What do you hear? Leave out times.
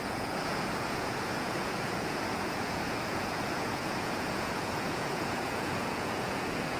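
Steady rush of a fast mountain river running over rocks in whitewater rapids.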